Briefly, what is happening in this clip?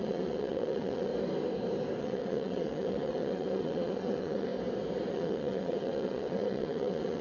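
Gas burner of a single-burner fire brick forge running at full heat: a steady, unbroken rushing flame noise with a deep, even hum, as knife blades heat inside for annealing.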